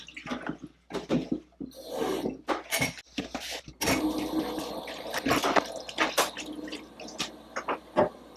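Washing dishes by hand at a stainless steel sink: scattered knocks and clinks of a cup and a plastic container, then the tap is turned on about three and a half seconds in and water runs steadily into the sink, fading near the end.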